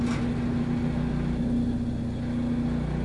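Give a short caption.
Steady electric motor hum of an industrial sewing machine running, with a few light clicks.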